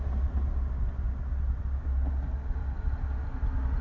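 2016 Dodge Charger Hellcat's supercharged 6.2-litre V8 running with a steady low rumble.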